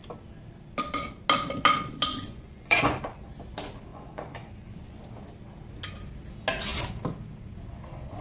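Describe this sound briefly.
Steel spoon clinking and scraping against an earthenware pot as rice and masala are spooned into it in layers: irregular, scattered clinks and scrapes with short pauses between them.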